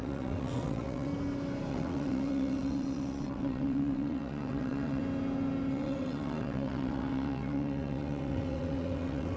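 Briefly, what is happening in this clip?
Diesel engine of heavy earthmoving equipment running steadily under work.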